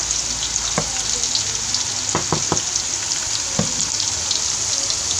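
Cooking oil sizzling steadily in a pan, with a few light knocks. The sound cuts off abruptly near the end.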